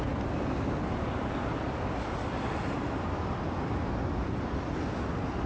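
Steady low roar of city road traffic, a continuous rumble with no distinct passing vehicles or other events.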